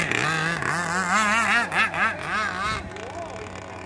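Engine of a radio-controlled racing boat running at high speed, its pitch wavering up and down several times a second as the hull skips over the water. The sound weakens about three seconds in as the boat runs off.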